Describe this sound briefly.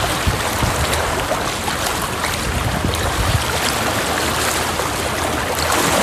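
Small wind-driven waves lapping and splashing against a rocky shoreline, a steady wash of water.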